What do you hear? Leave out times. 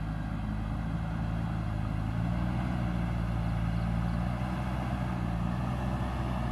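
JCB backhoe loader's diesel engine working under load as the front bucket pushes soil.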